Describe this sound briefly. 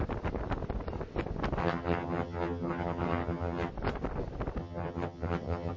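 Wind buffeting a phone microphone at the window of a moving train, over the train's running rumble, with frequent irregular clicks and knocks.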